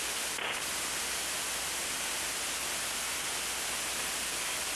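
Steady hiss of HF band noise from a Hermes-based SDR receiver demodulating single-sideband voice with no station transmitting, with one short burst of noise about half a second in.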